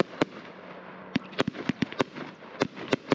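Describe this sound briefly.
Consumer firework cake firing a long run of aerial shots without a pause.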